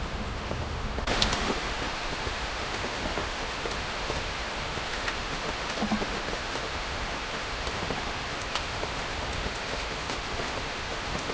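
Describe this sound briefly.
Light rain falling steadily in woodland.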